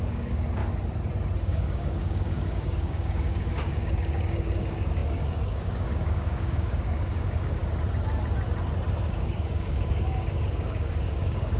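Inboard diesel engine of an abra (Dubai Creek wooden water taxi) running with a steady low drone.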